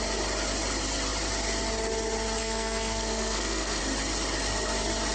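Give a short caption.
Mobile crane's diesel engine and hydraulic pump running, a steady hum with a whine that comes and goes.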